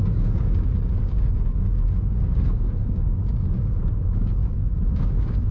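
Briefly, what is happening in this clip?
Audi A1 1.6 TDI diesel car being driven, a steady low engine and road rumble.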